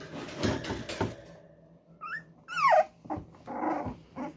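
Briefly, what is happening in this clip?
Month-old Cavalier King Charles spaniel puppies scuffling and scrabbling close to a microphone on the floor.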